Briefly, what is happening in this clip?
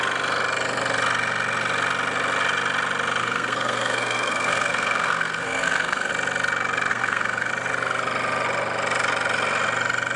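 Makita scroll saw running steadily at constant speed, its reciprocating blade cutting through a plywood cut-out as the piece is fed by hand.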